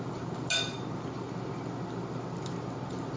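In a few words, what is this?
fork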